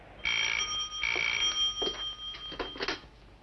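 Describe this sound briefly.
Old electromechanical telephone bell giving one double ring.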